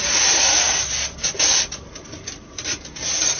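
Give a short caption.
Foam wing parts being pushed and rubbed against each other by hand, a scratchy hiss that comes in spells.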